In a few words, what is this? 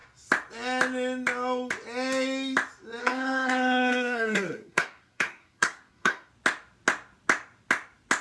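clapping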